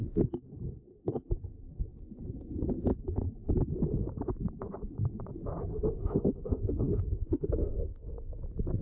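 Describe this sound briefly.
Muffled underwater rumble of water moving against a camera as a freediver swims through a spring cave, dotted with sharp clicks and knocks.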